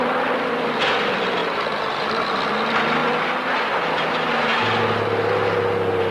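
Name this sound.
construction machinery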